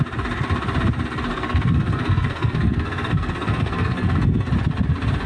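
An engine idling steadily, with an uneven low pulsing.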